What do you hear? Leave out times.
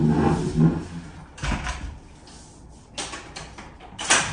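Handling noise from a camera tripod and furniture being moved and set up: a few sharp knocks and clicks.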